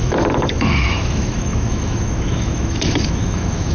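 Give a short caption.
A steady high insect drone with short falling bird chirps repeated several times. Scattered knocks and thumps from handling gear in a small fishing boat.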